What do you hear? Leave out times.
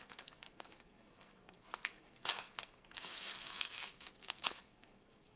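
Envelopes of Lipton beefy onion soup mix crinkling and tearing as they are opened and shaken out, in several bursts of rustling.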